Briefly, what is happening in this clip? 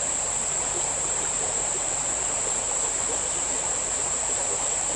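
A steady high-pitched chorus of insects singing.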